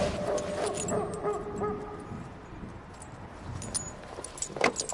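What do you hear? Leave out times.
Keys on a ring with a metal medallion jangling in a hand.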